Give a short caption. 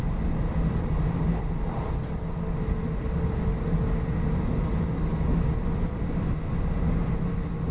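Train running on the rails, heard from the front of the car: a steady low rumble of wheels on track, with a tone beneath it that slowly rises in pitch.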